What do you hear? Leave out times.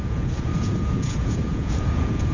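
Heavy rotator tow trucks' diesel engines running under load during a lift.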